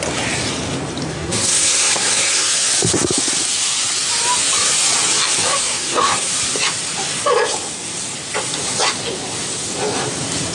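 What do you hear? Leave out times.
Sesame seeds being roasted and stirred in a steel kadhai.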